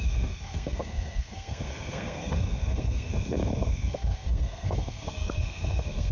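Wind buffeting the microphone over the low rumble of a fishing boat at sea, with short sharp knocks from waves slapping the hull. A faint whine rises and falls slowly underneath.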